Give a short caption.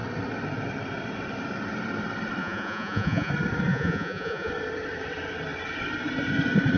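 Underwater sound from a scuba diver's regulator.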